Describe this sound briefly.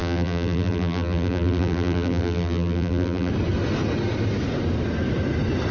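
Freight train of intermodal cars rolling past steadily on the rails.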